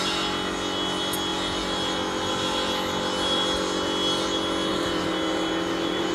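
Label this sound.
machinery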